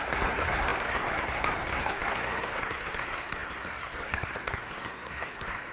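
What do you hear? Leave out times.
Audience applauding.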